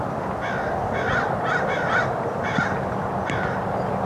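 A bird giving five short calls about half a second apart, followed by a single sharp knock about three and a half seconds in.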